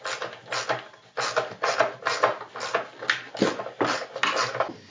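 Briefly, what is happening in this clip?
Hand socket ratchet clicking in quick, repeated strokes as it works the 12 mm bolts of a golf cart's plastic air box.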